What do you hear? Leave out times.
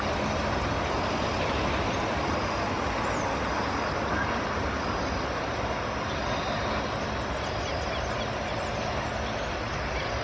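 Airbus A319's jet engines running at taxi power.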